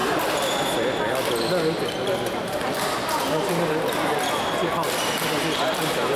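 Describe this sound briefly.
Badminton hall ambience: a constant hubbub of voices from players around the courts, broken by sharp racket hits on the shuttlecock and brief high squeaks of court shoes.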